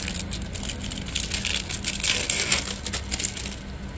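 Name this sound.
plastic wrapper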